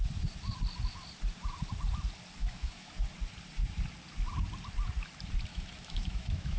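Wind buffeting the microphone in irregular low rumbling gusts, with a few faint chirps and a few sharp clicks near the end.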